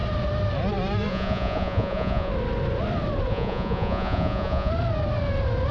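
High-pitched whine of an FPV drone's motors and propellers, its pitch rising and dipping with the throttle, over the engine of a 65cc motocross bike running on the dirt track.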